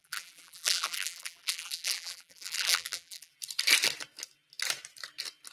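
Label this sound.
card pack wrapper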